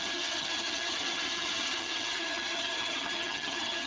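Electric kettle heating water just after being switched on: a steady hiss from the element while the water is still cool, well short of the boil.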